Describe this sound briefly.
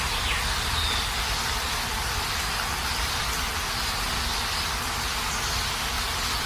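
Heavy rain falling steadily.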